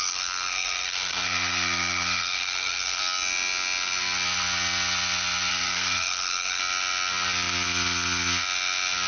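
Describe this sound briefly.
Cartridge tattoo machine buzzing steadily at about 7 on its power supply, its small beveler cartridge tapping into cased leather.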